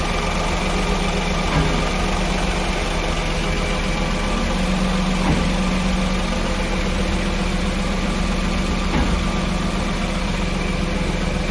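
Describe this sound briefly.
1999 Daihatsu Hijet S200P kei truck's small three-cylinder engine idling steadily.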